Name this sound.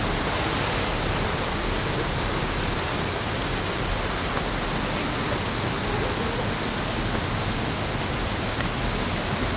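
waterfall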